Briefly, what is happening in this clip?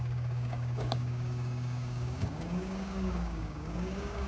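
McNeilus rear-loader garbage truck running at idle.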